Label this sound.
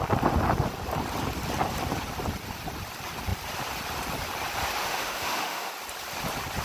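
wind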